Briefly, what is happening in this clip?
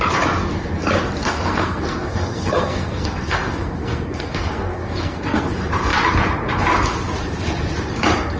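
A dog nosing through a cardboard box for scattered kibble: irregular rustling and scraping of cardboard, with scattered clicks and crunches as it picks up and eats the food.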